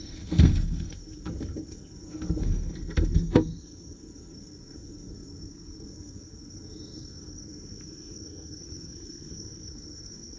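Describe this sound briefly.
Steady high-pitched insect drone.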